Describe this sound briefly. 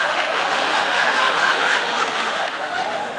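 A crowd laughing.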